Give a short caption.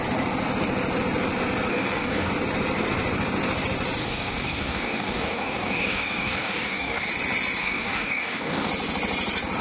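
Homemade engine-driven circular sawmill running steadily, its large blade ripping mahogany logs. A harsher high hiss comes and goes several times as wood is fed through the blade.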